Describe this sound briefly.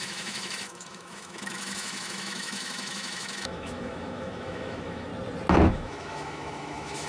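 A cloth rubbing over a turned walnut-and-maple piece as boiled linseed oil is wiped on, a continuous soft scrubbing hiss.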